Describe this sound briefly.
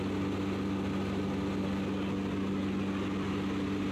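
Propeller aircraft's engine droning steadily in the cabin with the jump door open.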